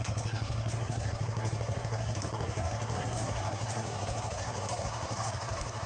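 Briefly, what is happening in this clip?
Yamaha FZ16's single-cylinder four-stroke engine idling, with an even beat of exhaust pulses.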